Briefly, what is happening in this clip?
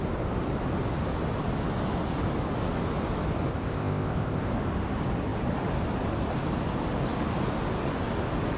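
Rough-sea surf washing on the beach, a steady roar of breaking waves with wind buffeting the microphone.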